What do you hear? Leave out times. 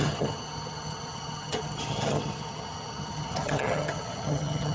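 R42 subway car standing at a platform with a steady equipment hum and a few sharp clicks and knocks.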